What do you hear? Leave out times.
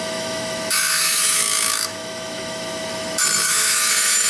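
Arterki MF127B saw blade grinding machine running, its grinding wheel spinning with a steady whine.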